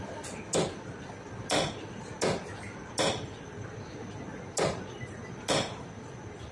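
A series of sharp clicks, each with a short ringing tail, coming at uneven intervals of roughly one second.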